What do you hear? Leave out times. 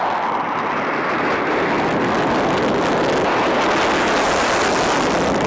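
Fighter jet taking off, twin-engine F-15 Eagle.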